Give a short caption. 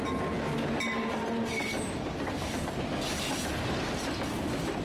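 Freight train rolling past close by at low throttle as it drifts downgrade, autorack cars' wheels clicking over the rail joints with some squeal.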